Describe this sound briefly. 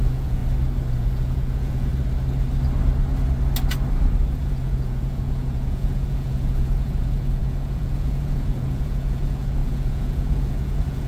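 1951 Packard 200's 288 straight-eight engine running steadily at cruising speed, heard from inside the cabin with low road rumble.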